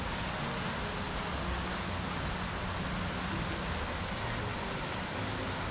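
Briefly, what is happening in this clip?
Water jets of a large public fountain splashing steadily into its stone basin, a continuous even rush of falling water.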